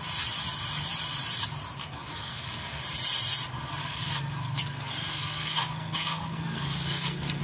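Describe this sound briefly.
Oxy-fuel cutting torch hissing as it cuts rusted steel of a van chassis, with crackling and popping at the cut.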